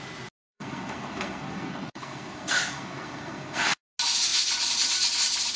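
Hotteok frying in oil on a flat griddle: a steady sizzle with a couple of brief flares, broken twice by short silences. About three and a half seconds in it gives way to a louder, steady hiss.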